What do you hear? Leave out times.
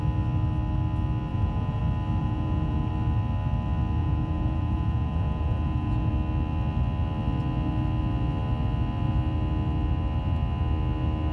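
Cabin noise of a Boeing 737-800 climbing after takeoff, heard from a window seat over the wing. Its CFM56-7B engines run at climb power: a steady low rumble with a set of whining tones held above it.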